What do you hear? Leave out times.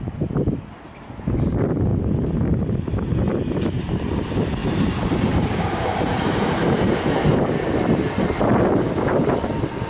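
Class 323 electric multiple unit arriving and slowing along the platform, with a loud continuous running rumble. Over it are whining motor tones that fall in pitch several times as the train slows.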